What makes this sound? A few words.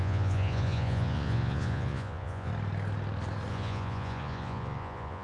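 engine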